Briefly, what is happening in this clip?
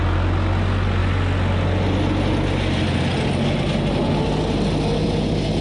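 Farm tractor engine running steadily, its engine speed stepping up and down several times.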